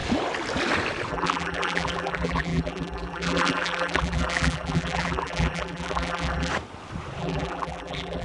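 Wind buffeting an outdoor microphone: a gusty, uneven low rumble over a steady hiss.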